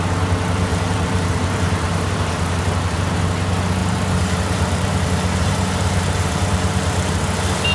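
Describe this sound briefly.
Iseki Frontier Fighter 447 combine harvester running steadily as it cuts and threshes rice: a constant diesel engine hum with the whir of the cutting and threshing machinery.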